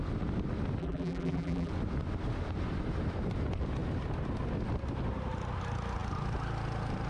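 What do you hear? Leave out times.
Rental go-kart running at racing speed, heard from on board, with a steady loud rumble and a whine that drops and climbs again a couple of times as the kart slows and speeds up.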